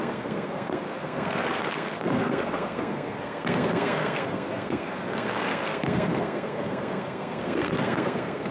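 Aerial firework shells bursting in a steady series, roughly one every one to two seconds, each bang trailing off in a long echo.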